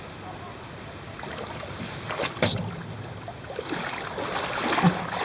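Wind and water noise around a Grumman aluminium sailing canoe under way, quiet and steady at first, then growing louder from about one and a half seconds in. A sharp knock comes about two and a half seconds in, and a few short thumps follow near the end.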